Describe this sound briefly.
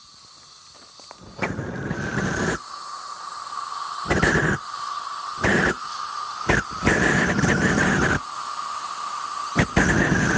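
Homemade kerosene and compressed-air liquid rocket engine firing on a static test.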